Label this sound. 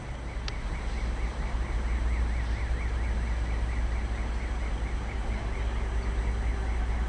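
diesel train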